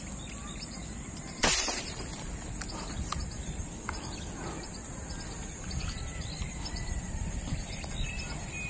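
A scoped fish-hunting arrow shooter fires once about one and a half seconds in: a sudden sharp shot with a short tail lasting about half a second. A single lighter click follows a second or so later, and faint bird chirps sound over a steady thin high whine.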